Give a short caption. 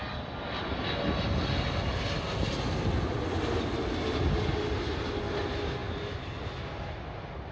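Boeing 777 jet airliner passing low overhead on final approach with its landing gear down.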